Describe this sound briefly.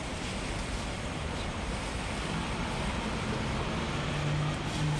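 Hong Kong double-decker trams running close past, steel wheels rumbling on the street rails.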